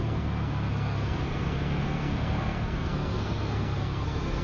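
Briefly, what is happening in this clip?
KTM 1290 Super Duke R's V-twin engine heard from on board while riding, its note climbing several times as it accelerates through the gears.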